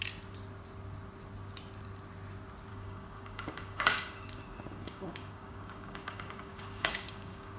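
Pizza-cutter wheel cutting a sheet of puff pastry on a granite countertop: a few scattered light clicks and taps as the wheel meets the stone, the sharpest about four seconds in, over a steady low hum.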